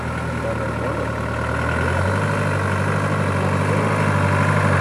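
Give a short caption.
Off-road vehicle's engine running at low speed.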